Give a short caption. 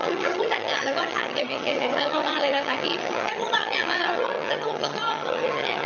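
Overlapping chatter of several women's voices talking over one another, amplified through stage microphones.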